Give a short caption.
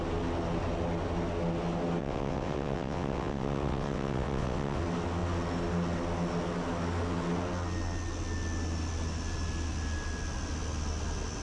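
Quest Kodiak's PT6A turboprop running at taxi power, with a steady low propeller drone and a high turbine whine.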